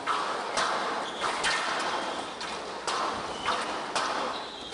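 Squash rally on a glass court: the ball cracking off racquets and walls in a string of sharp hits every half second to a second, over a steady murmur of crowd noise.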